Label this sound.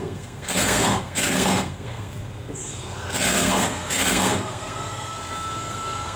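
sewing machine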